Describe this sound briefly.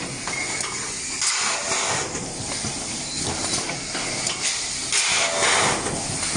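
ST-400A silkscreen gluing box assembly machine running, a steady noisy wash of machinery broken by frequent irregular clicks and knocks of its moving parts.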